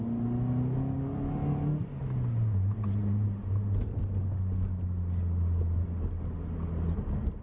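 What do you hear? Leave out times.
Mitsubishi Lancer's engine and exhaust heard from inside the cabin while driving.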